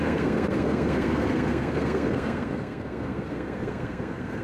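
Wind rushing over the microphone while riding a Can-Am Spyder F3 three-wheeler at street speed, with the trike's engine and road noise underneath. The stock windshield throws the wind straight at the rider's head. The rush eases after about two and a half seconds as the trike slows.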